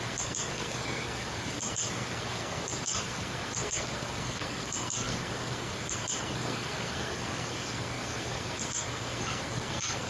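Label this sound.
computer mouse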